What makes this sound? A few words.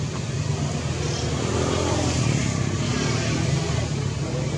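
engine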